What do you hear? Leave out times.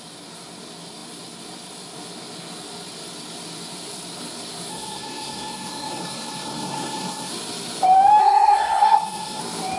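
Two GWR 4-6-0 steam locomotives, No. 7903 Foremarke Hall and No. 7820, hissing steam from the cylinders while standing.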